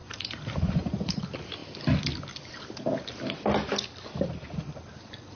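Chewing of a hard, chewy gummy candy close by: soft wet mouth clicks and smacks, with a few brief hum-like voice sounds.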